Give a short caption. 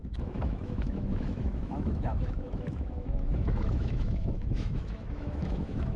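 Wind buffeting the microphone in a steady low rumble, over choppy sea water washing around a small open boat.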